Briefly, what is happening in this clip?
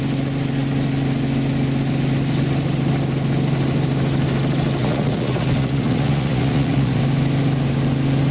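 Robinson R44 helicopter's engine and rotors running at takeoff power as it lifts off and climbs: a steady low drone with wind rushing in through the open doorways, growing a little louder as it picks up speed.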